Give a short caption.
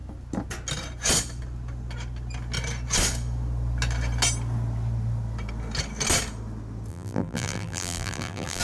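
Steel tyre bar of a manual tyre changer clanking and clinking against an alloy wheel rim and the changer's centre post as it is levered around to pry the tyre bead over the rim. The metal strikes come irregularly, several close together at a time.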